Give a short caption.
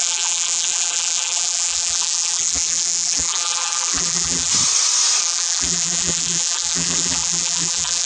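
Electric angle grinder with a cut-off wheel, running steadily with a high hiss-like whine.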